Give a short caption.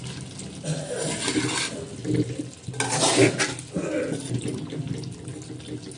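A metal spoon stirring and scraping through soft-cooked potato slices in a thin, wet tomato gravy in a metal kadhai.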